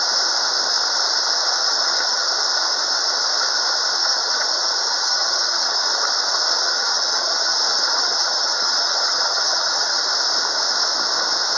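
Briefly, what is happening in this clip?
Whitewater rapids pouring over a rocky ledge close by: a steady, even rush of water with no breaks.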